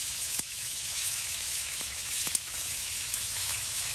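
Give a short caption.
Chicken pieces sizzling and frying in hot oil in a wide, shallow metal pan over a wood fire, a steady loud hiss. There are occasional scrapes and taps as a knife and a wooden spatula turn the pieces.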